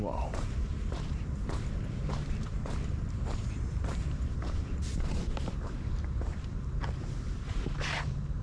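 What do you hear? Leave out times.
Footsteps on a paved path, a steady run of short scuffs and knocks over a steady low hum.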